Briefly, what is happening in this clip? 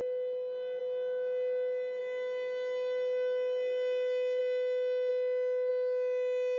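Federal Signal Thunderbolt 1000 rotating mechanical tornado siren sounding a steady-pitch Alert tone. The pitch holds level while the loudness slowly swells and dips as the horn turns toward and away.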